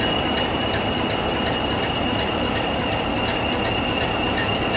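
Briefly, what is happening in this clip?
Class 24 diesel locomotive idling at a standstill, its Sulzer six-cylinder engine running evenly, with a steady high whine throughout.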